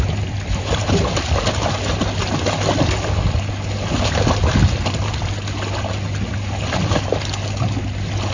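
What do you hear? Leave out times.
Water gushing out of a large corrugated hose into a pond, splashing continually as live trout are flushed out with it, over a steady low hum.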